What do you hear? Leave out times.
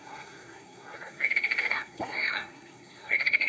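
Frogs calling.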